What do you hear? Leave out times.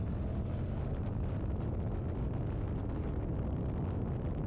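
Honda NC750XD's 745 cc parallel-twin engine idling.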